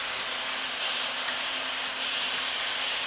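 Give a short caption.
YX-CS100 high-speed rotary push-pull cap assembly machine running: a loud, steady hiss with faint, rapid ticking of plastic caps in the turret and feeders, over a low steady hum.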